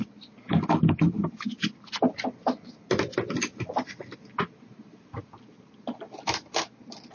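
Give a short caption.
Irregular small clicks and taps from hands handling miniature-painting supplies: paint dropper bottles and brushes on the desk.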